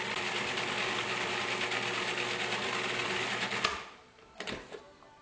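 Cuisinart food processor motor running steadily, pureeing cooked spinach and garlic thinned with stock, then switched off about three and a half seconds in. A couple of light knocks follow.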